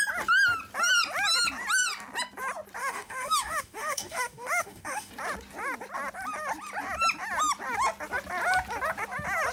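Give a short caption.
A litter of newborn Belgian Malinois puppies crying and whining, many short rising-and-falling squeals overlapping.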